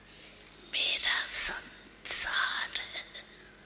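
An elderly woman speaking softly and breathily in Hindi into a microphone: two short phrases with sharp hissing consonants, about half a second in and again around two seconds in, with pauses around them.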